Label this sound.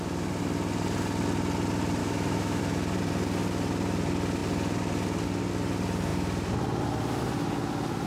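boat engine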